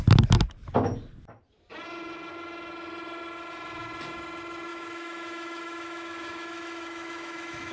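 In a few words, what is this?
motor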